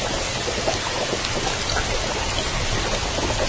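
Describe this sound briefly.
Underwater hiss on a hydrophone with a few faint clicks.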